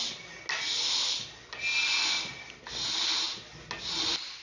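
Hand-operated bicycle floor pump inflating a latex balloon: a rushing hiss of air with each stroke, about once a second, some strokes starting with a click.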